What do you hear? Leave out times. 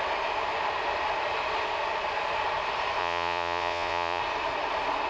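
Steam-hauled passenger train passing.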